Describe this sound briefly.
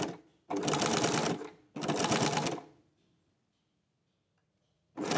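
Sewing machine with a ruffler foot attached, stitching fabric into even gathers in short runs.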